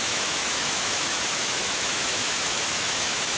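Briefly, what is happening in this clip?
Loud, unbroken rush of airflow over a wing-mounted camera in flight, a steady hiss strongest in the highest frequencies.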